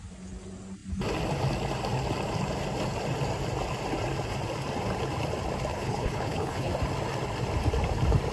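Steady rush of flowing water, an even noise that starts suddenly about half a second in after quieter outdoor ambience.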